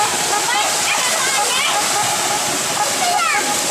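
Water rushing steadily down a small rock cascade into a swimming pool in a stream, with short shouts and voices breaking in over it several times.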